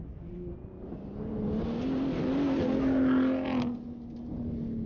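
Ford Raptor pickup's engine accelerating, its pitch climbing and a rush of noise building to a peak about three seconds in, then easing off about four seconds in and running on steadily.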